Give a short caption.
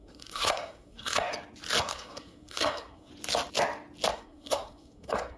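Cleaver chopping garlic cloves on a wooden cutting board.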